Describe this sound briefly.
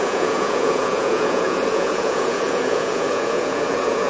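Hand-held hot-air dryer blowing steadily, held close over a wooden board to dry freshly applied texture paste.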